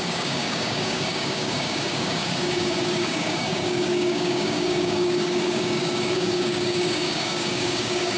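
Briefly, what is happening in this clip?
FMT 5x10 CNC router cutting sheet stock: a steady spindle whine with shifting tones over the rushing noise of its dust collection.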